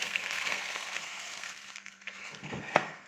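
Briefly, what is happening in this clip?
A metal spoon knocking and scraping in a ceramic bowl of stir-fried flat noodles while eating.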